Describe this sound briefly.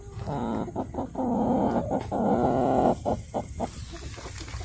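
Chickens clucking in a coop.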